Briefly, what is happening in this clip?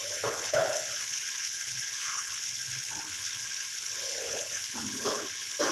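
Onion, ginger-garlic and ground-spice masala sizzling steadily in hot oil in a metal pot as it is fried (bhuna).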